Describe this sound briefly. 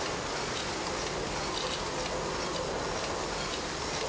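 Werkspoor drop-valve stationary steam engine, with Meier Mattern hydraulically actuated valves, running: a steady loud mechanical din with a few light clicks from the valve gear.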